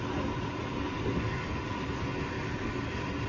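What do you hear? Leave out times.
Caledonian Sleeper train running, heard from inside a carriage: a steady rumble with a faint steady whine.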